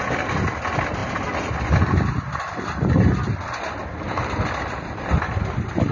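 Plastic shopping cart rolling over parking-lot asphalt as it is pushed, a steady noisy rattle with a few low swells.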